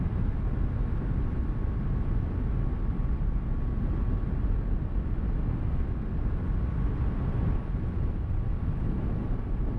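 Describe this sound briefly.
Triumph Street Triple 765 RS motorcycle cruising at a steady speed, its three-cylinder engine running under a loud, steady low rush of wind buffeting the onboard microphone, with a faint steady whine.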